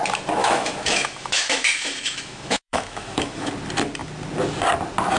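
Hard plastic baby toys knocking and clattering irregularly against a high chair tray. The sound cuts out for a moment about two and a half seconds in.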